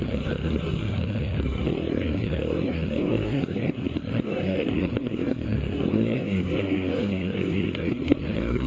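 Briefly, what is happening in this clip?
KTM enduro motorcycle engine being ridden hard on a rough dirt track, its pitch rising and falling again and again with throttle and gear changes, with occasional clatter from the bike over bumps.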